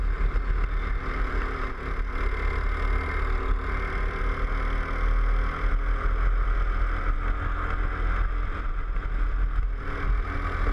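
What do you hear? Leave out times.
Go-kart engine running hard around a circuit, its pitch rising and falling as the kart brakes and accelerates through the corners, with wind buffeting the onboard microphone.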